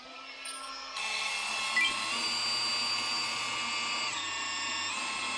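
Cordless handheld pressure washer running on water drawn from a bucket: a steady motor-and-pump whine that steps up louder about a second in, then dips slightly in pitch a few seconds later.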